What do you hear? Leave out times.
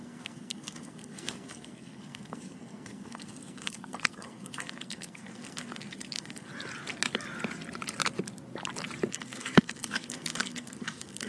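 A dog biting and chewing raw pork skin, with irregular wet chomps and sharp clicks of teeth.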